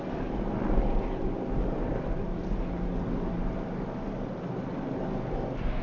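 Steady outdoor rumble with a low engine drone, a little brighter hiss coming in near the end with a few faint clicks.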